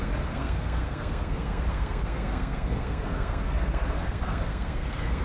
Walking through the site in protest, People and students occupied the Legislature Yuan
Taipei City, Taiwan, 3 April 2014, 13:49